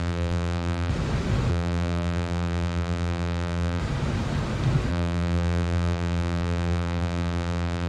River Drava, Maribor, Slovenia - bridge fountain from the surface
same fountain recorded from the surface - recording started just a minute after the underwater one. in the background you can here the evening's euro2012 match via big screen tvs in all the bars along the river.